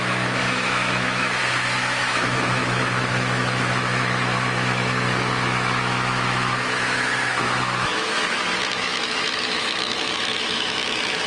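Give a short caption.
Festool corded jigsaw running steadily as its blade cuts a circle through a plywood sheet.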